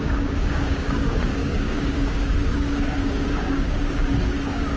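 Outdoor ambience: a steady mechanical hum holding one constant low pitch, over a strong low rumble.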